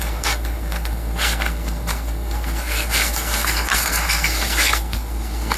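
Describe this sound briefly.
Paper rustling as a printed leaflet is handled and lifted, in a few short scrapes and crinkles.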